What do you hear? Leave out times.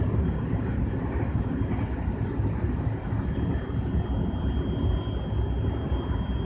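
Running noise of an electric train heard from inside, at the front of the train: a steady low rumble with a faint high tone that comes and goes.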